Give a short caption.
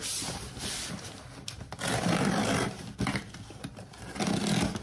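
A cardboard shipping box being opened: packing tape peeled and cut, cardboard flaps scraping and rustling. The sounds come as a series of short scrapes.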